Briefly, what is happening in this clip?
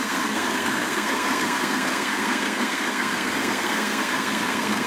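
Food processor motor running steadily, its blade pureeing softened dried chilies in their cooking liquid into a chili sauce.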